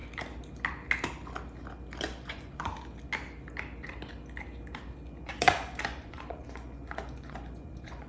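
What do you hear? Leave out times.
Belgian Malinois gnawing on a beef rib bone: a steady, irregular run of crunches and clicks from the teeth on the bone, with a handful of louder cracks scattered through.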